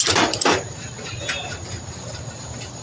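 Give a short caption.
Hand tools and metal parts clinking, knocking and rattling as a golf cart is taken apart by hand.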